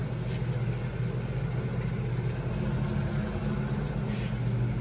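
Steady low hum of running machinery, with an even rushing noise over it that holds at one level.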